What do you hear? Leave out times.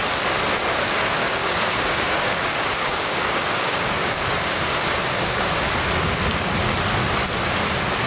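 Rain pouring steadily during a thunderstorm, a constant even hiss with no pauses.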